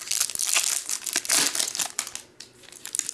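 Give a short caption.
Foil trading card pack wrappers being torn open and crinkled by hand, in repeated bursts of rustling with short lulls between.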